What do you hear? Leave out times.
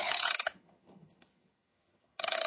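A #10 x 1/2" pan-head sheet metal screw being driven into softwood with a hand screwdriver, turned in strokes.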